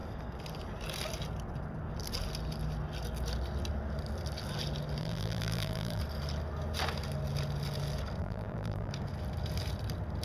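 Scale RC rock crawler crawling over rocks and gravel: tyres crunching and scraping on stone with scattered clicks of shifting pebbles. The electric motor and gear drive hum low underneath, coming and going as the throttle is worked.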